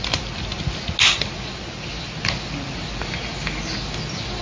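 Sharp plastic clicks from a Supergirl fashion doll being handled: one loud snap about a second in, a smaller click about two and a half seconds in, and a few faint ticks.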